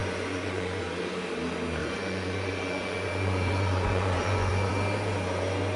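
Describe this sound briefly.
A 1991 Kirby Generation 3 upright vacuum running steadily with a constant motor hum and whine, its low hum dipping briefly a few times as the nozzle is pushed and pulled across a carpet rug.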